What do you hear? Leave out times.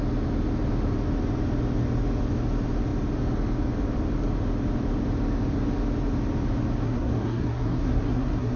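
Bellanca Turbo Viking's engine and propeller droning steadily, heard from inside the cabin on final approach.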